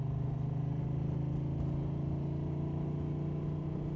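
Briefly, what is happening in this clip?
1982 Moto Guzzi 850 Le Mans III's V-twin running under way through Lafranconi Riservato Competizioni exhausts and K&N cone filters, with wind noise and valvetrain sound, heard through a cotton-wrapped microphone in the rider's jacket pocket.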